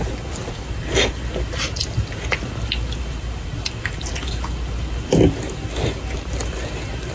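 Baby raccoons scuffling in wood-shaving bedding: faint scattered rustles and scratches of shavings and claws, with one louder knock a little past the middle.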